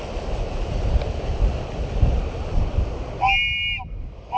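Wind and handling rumble on the microphone, then two short horn blasts about a second apart near the end, each lasting about half a second.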